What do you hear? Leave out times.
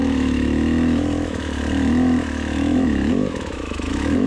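KTM enduro dirt bike engine running at low revs, the throttle blipped so the revs rise and fall several times.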